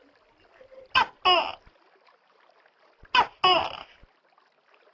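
Tokay gecko calling its two-part "to-kay" call twice, about two seconds apart. Each call is a short sharp note followed by a longer one.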